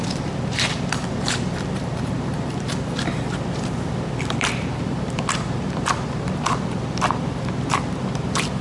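Sticky glitter slime being kneaded and poked by hand on a tabletop, making small wet clicks and pops, about one a second in the second half.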